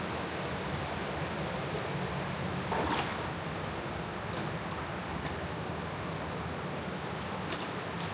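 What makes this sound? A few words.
water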